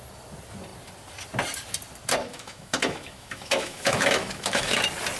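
A string of knocks and clunks, roughly one every half second to second, over a low rumble.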